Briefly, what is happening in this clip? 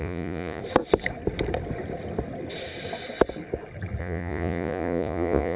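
Underwater recording of scuba exhaust bubbles gurgling and crackling.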